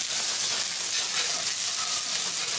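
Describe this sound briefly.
Smashed beef burger patties sizzling steadily in hot oil on a flat-top griddle.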